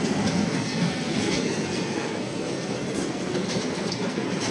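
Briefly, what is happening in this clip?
Automatic rigid box making machine running: a steady mechanical clatter with many scattered clicks and ticks from its moving parts.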